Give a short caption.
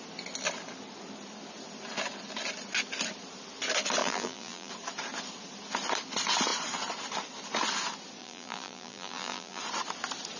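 Rustling and crinkling of a rolled paper sheet being handled, with scattered light clicks and knocks.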